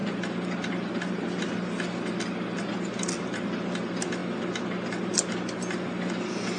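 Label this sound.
clock movement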